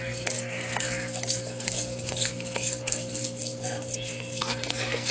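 Metal fork stirring flour into a wet batter in a stainless steel bowl, scraping and clinking against the bowl with many light clicks.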